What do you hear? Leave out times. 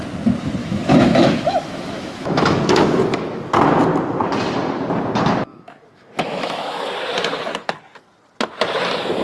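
Skateboard riding: wheels rolling over concrete and ramps, broken by sharp clacks of the board popping, landing and slapping down.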